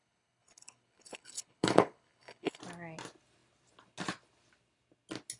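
Scissors clicking and snipping as baby-clothes fabric is handled and cut: a handful of short separate strokes, the loudest about one and a half seconds in and a quick cluster near the end. A brief murmur of a woman's voice, rising in pitch, comes about two and a half seconds in.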